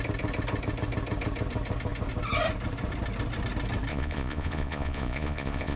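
1948 Field Marshall Series 2's 5.1-litre single-cylinder two-stroke diesel engine running steadily, each firing stroke heard as a rapid, even beat.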